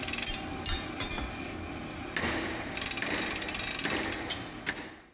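Workshop tool noise: two runs of rapid mechanical rattling and several sharp knocks over a steady low rumble, fading out near the end.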